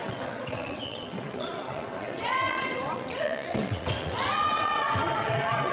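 Handball play in a large, echoing sports hall: the ball bounces on the court floor among scattered sharp knocks. High-pitched drawn-out squeals from the players come twice, about midway and again near the end.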